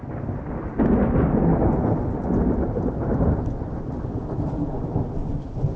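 Thunder: a low rumble builds, breaks into a loud clap about half a second in, then rolls on and slowly eases off.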